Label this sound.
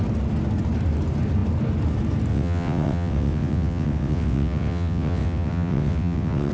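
race car engine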